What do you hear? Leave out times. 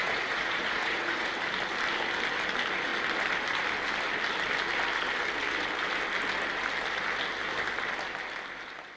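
Concert audience applauding.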